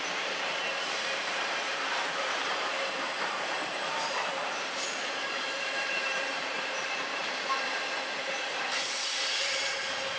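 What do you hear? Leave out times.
A circus train's loaded flatcars rolling past close by: a steady rumble of wheels on rail.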